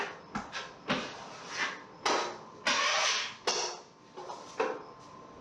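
Steel drywall knife spreading and scraping quick-set joint compound along a drywall seam: a series of short scraping strokes, the longest and loudest about two and a half seconds in.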